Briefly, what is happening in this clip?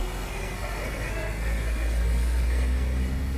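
Street traffic noise: vehicle and motorcycle engines passing with occasional horn toots, mixed with people's voices.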